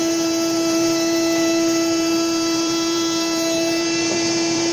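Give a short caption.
Router spinning at full speed in a router table, a steady high whine, cutting a bead profile along tulipwood strips as they are fed past the bit, with a workshop vacuum extractor running alongside. The cutting sound changes a few times as one strip ends and the next goes through.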